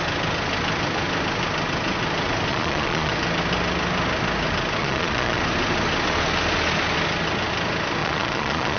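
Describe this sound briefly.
Engines of cars waiting in a queue, idling steadily, over a broad hiss of background traffic.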